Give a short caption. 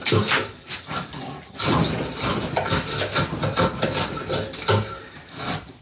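Hand tool scraping and shaving the edge of a wooden axe-handle blank.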